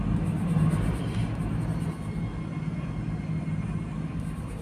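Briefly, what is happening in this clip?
Coloured pencil scratching softly on paper as it shades in a drawing, with short back-and-forth strokes. A faint steady low hum runs underneath.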